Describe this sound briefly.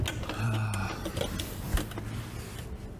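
Irregular knocks and clunks, a few of them sharp, from handling the steel tailgate and cargo bed of a 1971 GMC Jimmy.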